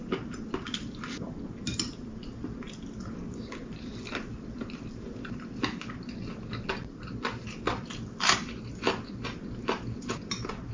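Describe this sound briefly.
Close-up sounds of a person eating: chewing, biting and crunching.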